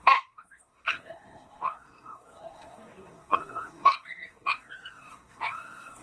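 A dog yipping and whining: a string of about seven short, sharp, high yips with lower, wavering whines between them.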